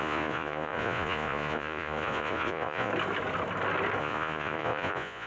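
Portable concrete mixer running with its drum tipped, wet concrete mix churning and sliding out of the drum into a wheelbarrow with a gritty, rain-like rush. The motor's steady hum and the churning stop about five seconds in.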